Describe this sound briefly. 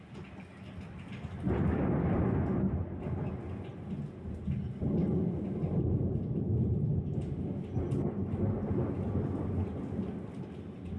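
Thunder during a night thunderstorm.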